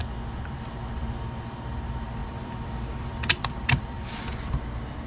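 Small clicks and taps of hard plastic and metal RC car parts handled and fitted together by hand as an axle and bolt go into a hub carrier, with a pair of sharp clicks about three and a half seconds in and another half a second later. A steady low hum runs underneath.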